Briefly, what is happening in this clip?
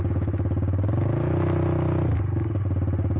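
A vehicle's engine running as it is ridden.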